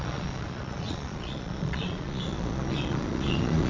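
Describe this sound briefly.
Road traffic running steadily.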